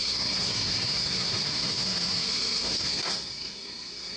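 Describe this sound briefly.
Case 2.3-tonne mini excavator's diesel engine running, with a steady high whine over it. The engine note dips and shifts under load as the boom and bucket are worked.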